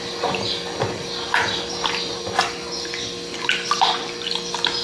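Wooden spoon stirring liquid dish detergent in a bowl, with soft sloshing and scattered light clicks of the spoon against the bowl as salt is mixed in to thicken it. A faint steady hum runs underneath.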